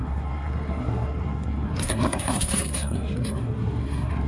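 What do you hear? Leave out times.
Steady low hum of a heavy rotator tow truck's diesel engine running.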